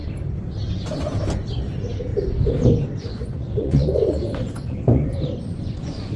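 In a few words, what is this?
pigeon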